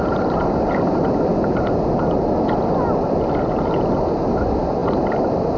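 Waterfall rushing steadily, an even wash of falling-water noise without a break.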